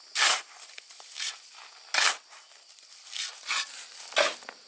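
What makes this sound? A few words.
knocking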